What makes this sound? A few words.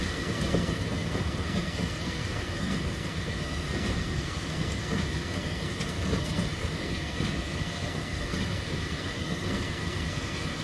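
monorail train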